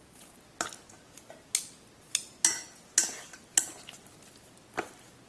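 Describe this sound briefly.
Chopsticks clinking against a stainless steel bowl while tossing sliced marinated beef: about a dozen sharp, irregular clicks.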